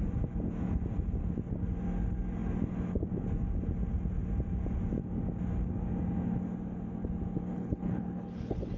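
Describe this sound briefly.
Wind buffeting and rumbling on a camera's microphone while parasailing high above the sea, with a steady low hum running underneath.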